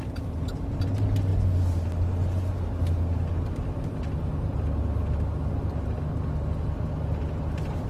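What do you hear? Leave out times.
Engine and road noise heard from inside a moving patrol car.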